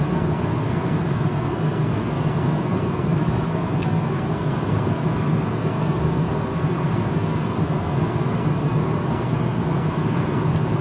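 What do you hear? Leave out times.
Steady cabin noise of an Airbus A340-300 airliner at cruise altitude: a constant low rush of engine and airflow noise, with a thin steady tone above it and a few faint ticks.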